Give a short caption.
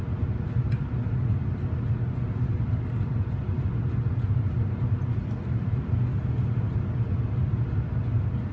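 Centrifugal casting machine spinning its arm, flask and counterweight inside a steel drum: a steady low rumble that does not change.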